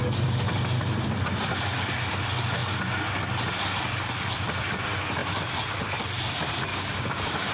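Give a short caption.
A Pakistan Railways GE diesel-electric locomotive passes close by at the head of a passenger express.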